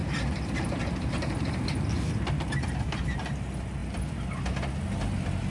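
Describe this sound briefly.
Engine and road noise heard from inside a moving vehicle's cab.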